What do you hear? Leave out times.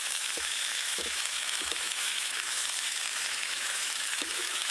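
Crocodile meat frying: a steady sizzling hiss with scattered sharp pops.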